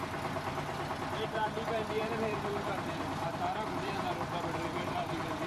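Small engine of a mini tractor idling steadily.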